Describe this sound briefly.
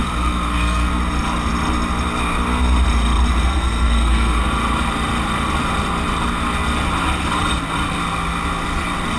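Kreidler moped engine running under way.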